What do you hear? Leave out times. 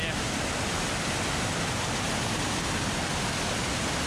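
River water rushing over small cascades and around boulders in a narrow sandstone canyon, a steady, unbroken rush of white water.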